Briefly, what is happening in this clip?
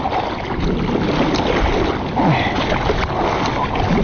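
Seawater sloshing and splashing against an action camera held at the waterline while a surfer paddles a surfboard.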